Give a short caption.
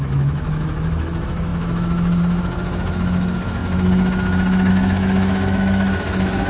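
Rear-loader garbage truck's engine running with a steady low hum and a faint high whine as the truck approaches and drives past.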